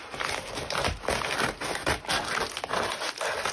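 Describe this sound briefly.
Crinkling and rustling of a bubble-lined paper padded mailer as it is cut open with scissors and handled, a dense run of small crackles and clicks.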